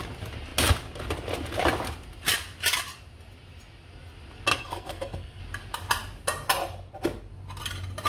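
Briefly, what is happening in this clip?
Metal lids clinking and clattering as they are fitted onto small metal moi moi cups, a run of irregular sharp clinks with a few louder clacks.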